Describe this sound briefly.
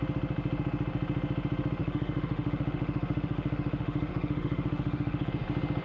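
Husqvarna Svartpilen 401's single-cylinder engine idling steadily through an aftermarket SC Project exhaust while the bike waits in traffic.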